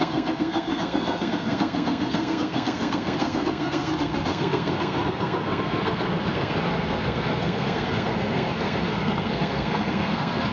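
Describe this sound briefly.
BR 57 steam locomotive and its passenger coaches running past, wheels clattering steadily over the rails.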